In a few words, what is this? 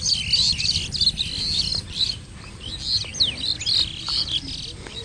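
bird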